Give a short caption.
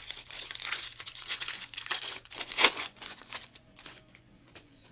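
Two dull thumps.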